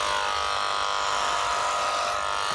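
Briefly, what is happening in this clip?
Corded electric hair clipper running with a steady buzz.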